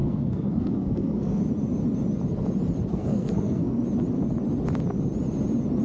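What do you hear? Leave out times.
Steady low rush of wind buffeting an action camera's microphone as the rider descends at speed, mixed with the hiss of sliding over snow. A faint thin whistle wavers above it for much of the time.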